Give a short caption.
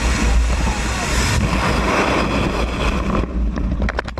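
Steady rush of C-17 Globemaster engine noise and slipstream at the open paratroop door.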